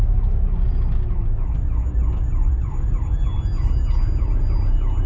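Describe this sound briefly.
Cab interior of a Volvo B7TL double-decker bus under way.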